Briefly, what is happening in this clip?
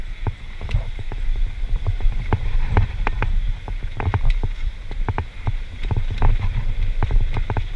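Downhill mountain bike descending a dirt and gravel trail: tyres rolling and crunching over the ground, with frequent clicks and knocks from the bike rattling over bumps, over a constant low rumble of wind on the helmet camera's microphone.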